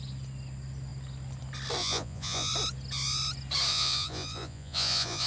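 Trapped rats squealing in a wire cage trap: a run of about seven loud, shrill squeals starting about one and a half seconds in, over a steady insect drone.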